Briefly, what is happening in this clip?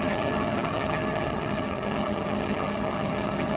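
Diesel engine of a 1999 International digger derrick truck running at raised speed to drive the hydraulic auger as it bores into the ground. The engine note dips briefly and recovers several times as the auger takes load.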